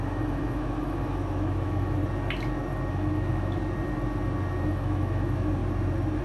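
Steady low mechanical hum and hiss, with one faint click a little under two and a half seconds in.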